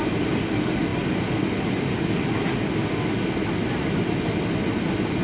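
Steady, low drone inside the cabin of a Boeing 737-800 on its descent: the CFM56-7B engines and the airflow over the fuselage.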